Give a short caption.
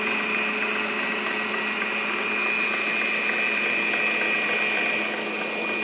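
Mondial Profissional Eletrônica Premium 300-watt stand mixer running, its wire balloon whisk beating a thin liquid mix in the bowl.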